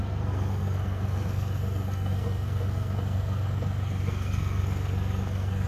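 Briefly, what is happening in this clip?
LS MT235HE compact tractor's diesel engine running steadily while the backhoe digs.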